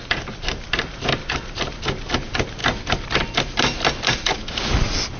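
A quick run of light metallic clicks, about three to five a second, as the front brake caliper's mounting bolts are fitted by hand, with a low bump near the end.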